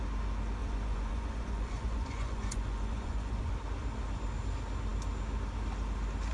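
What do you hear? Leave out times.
Steady engine hum at an even level, with constant tones running through it, and a few faint, sharp clicks scattered over it.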